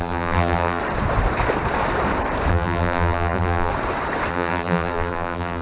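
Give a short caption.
Strong wind buffeting the microphone in gusts.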